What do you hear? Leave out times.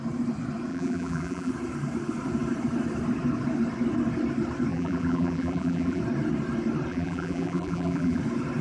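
Wind tunnel fan running steadily, blowing air through the test section at about 28 mph.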